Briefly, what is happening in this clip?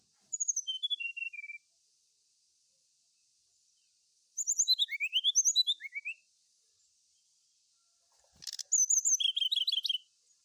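Brown-chested jungle flycatcher singing.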